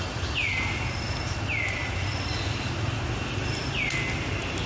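A bird repeats a short call that slides downward in pitch and levels off, four times at intervals of about a second or more, over steady outdoor background noise. A single sharp click comes about three and a half seconds in.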